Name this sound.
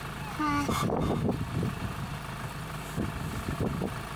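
voices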